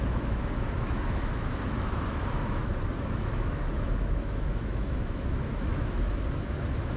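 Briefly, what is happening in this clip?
Downtown street traffic: a steady low rumble of car engines as vehicles cross an intersection.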